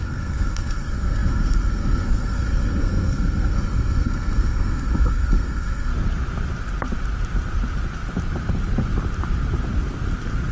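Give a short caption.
Underwater noise picked up by a camera in its housing while a diver swims down.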